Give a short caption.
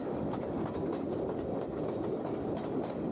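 Train running at speed, heard from an open coach window just behind a Class 66 diesel locomotive: a steady rumble of the locomotive and coaches, with wheels clicking over the rail joints in a rapid clickety-clack.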